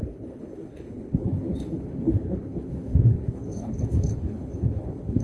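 Spinning fishing reel being cranked to wind in the line, heard faintly over a low, uneven rumble with a few dull thumps; light high ticks come in during the last two seconds.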